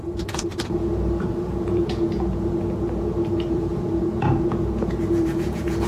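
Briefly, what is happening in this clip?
Hands patting and rubbing skincare product into the face and neck: irregular soft taps and light rubbing of skin, over a steady low hum.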